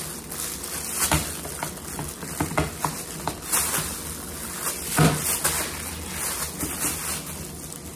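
Chef's knife cutting through raw chicken wing joints on a cutting board: scattered soft taps and clicks as the wings are handled and cut, with one sharp knock about five seconds in.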